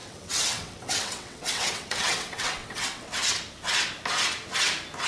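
A small hand tool scraping the wall of a hand-built clay bowl, in short repeated strokes about two a second.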